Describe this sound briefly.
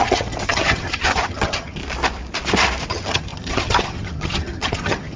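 Bare-knuckle boxers trading punches with taped hands: an irregular run of sharp slaps and knocks of fists on skin and shuffling feet.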